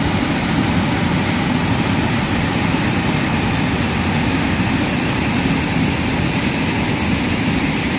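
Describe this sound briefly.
Small waterfall cascading over rocks: a steady rush of water.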